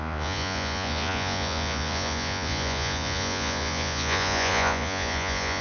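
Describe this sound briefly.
1/16 scale radio-controlled M113A2 model running, a steady low engine-like drone with a constant hum.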